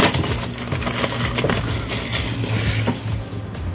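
Plastic shrink-wrap crinkling as it is peeled off a cardboard box by hand, with one loud crinkle just after the start, then quieter crackling.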